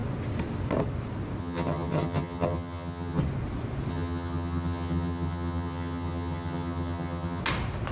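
A few light knocks as an old rectangular cab air filter is handled, then a single clatter near the end as it is thrown down onto the concrete floor. A steady low hum runs underneath.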